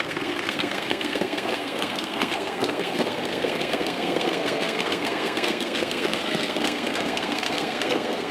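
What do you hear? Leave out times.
Bachmann Class 56XX OO gauge model tank locomotive running on model railway track: its small electric motor whirs while the wheels make a fine rapid clicking over rail joints and points. The level swells and fades gently.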